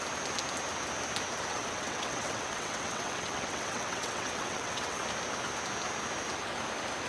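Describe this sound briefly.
Steady heavy rain: an even hiss with many sharp drop ticks, and a thin steady high-pitched tone running through it.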